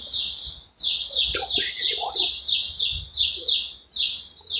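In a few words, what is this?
bird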